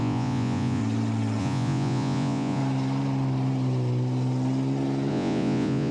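Ford Ranger pickup's engine held at full throttle under heavy load, its pitch staying high and nearly level with a slight rise about two seconds in and a small dip and recovery near the end, as the truck strains up a steep hill in reverse with mud slowing it.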